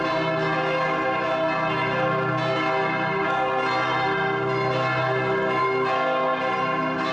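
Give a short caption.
Church bells of Bern's Heiliggeistkirche, the church by the station, ringing together in a continuous peal. Several bells overlap, each stroke ringing on into the next.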